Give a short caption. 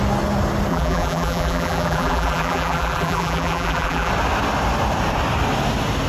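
Highway traffic noise: a steady, even rush with a low hum underneath.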